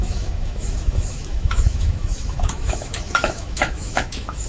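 Light taps and clicks, bunched about three to four seconds in, over faint high chirps and a low rumble.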